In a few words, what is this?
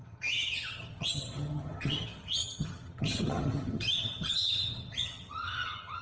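animal call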